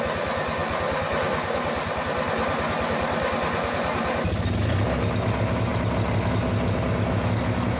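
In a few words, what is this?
lawn tractor engine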